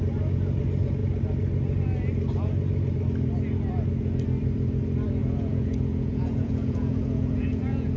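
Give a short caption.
Two cars idling at a drag-race start line, their engines running steadily for most of the time.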